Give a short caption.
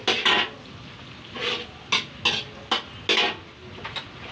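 Onions, garlic and lemongrass sizzling in hot oil in a wok, with a metal utensil clanking and scraping against the pan about a dozen times as the mix is stir-fried.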